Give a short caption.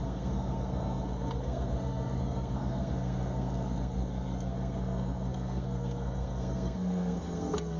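Jet airliner's engines and air system heard inside the cabin.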